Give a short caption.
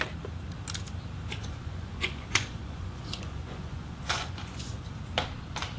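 Small plastic and metal laptop display parts clicking and tapping while hinge screws are undone and the hinge rail and video cable are worked free. The clicks come irregularly, bunched into a few busier clusters.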